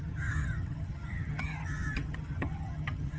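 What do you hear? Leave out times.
Crows cawing again and again, with a few sharp knocks of a knife chopping fish on a wooden block, over a steady low rumble.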